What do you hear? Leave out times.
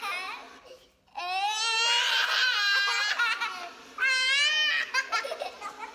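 Two young children laughing hard in long, high-pitched peals, four or five in a row with short breaks between them.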